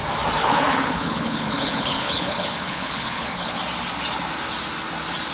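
Crickets chirping faintly over a low steady hum, with a soft swell of noise about half a second in.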